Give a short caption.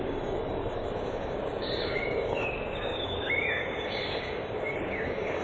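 Birds chirping with short high whistled notes, over a steady outdoor background noise.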